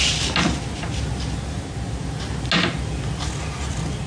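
Clear plastic circle template being slid and set down on drawing paper: soft rustling at the start, a small tick, and one sharp click near the middle as it knocks against the paper or board.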